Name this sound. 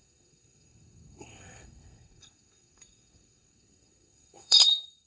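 steel rail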